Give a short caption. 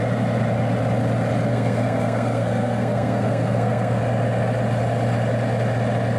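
Gleaner R60 combine's diesel engine running steadily at an even speed, a constant low hum with no revving.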